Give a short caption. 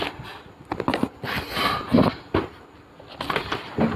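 Irregular rustling and knocking noises with sharp clicks, coming in short bursts.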